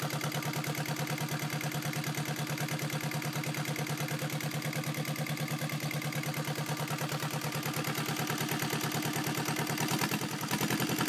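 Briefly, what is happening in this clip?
Yanmar 2GM two-cylinder marine diesel engine running steadily on a test stand, a rapid, even beat of firing pulses.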